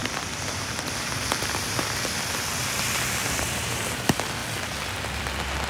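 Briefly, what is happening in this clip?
Steady rain falling on the street and pavement, with occasional sharp drips.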